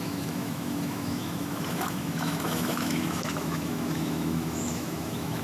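A dog wading in shallow lake water, with faint light splashes over a steady low hum, and one sharp click near the end.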